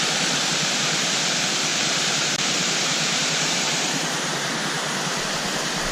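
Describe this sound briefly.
Water pouring over a low concrete dam in several small falls.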